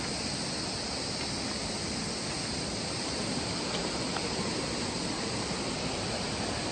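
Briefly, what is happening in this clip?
Steady, even rushing of running river water, with no separate events standing out.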